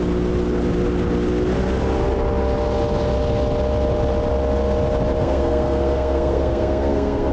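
Small fishing boat's outboard motor running under way. It steps up in pitch about one and a half seconds in as it speeds up, then holds a steady drone.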